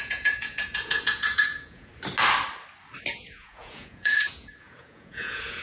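Wire whisk beating vinaigrette in a small ceramic bowl, its wires clinking rapidly against the bowl, about eight times a second for a second and a half. Then two separate sharp clinks of a utensil on the ceramic, and a faint steady hiss near the end.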